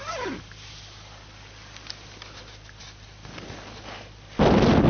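Strong wind buffeting the microphone, coming in suddenly about four seconds in and by far the loudest sound. Near the start, a short call that rises and falls in pitch several times.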